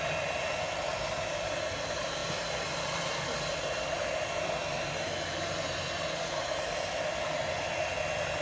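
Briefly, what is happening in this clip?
Philips electric hand mixer running steadily, its twin beaters whisking a large steel bowl of beaten eggs into a froth.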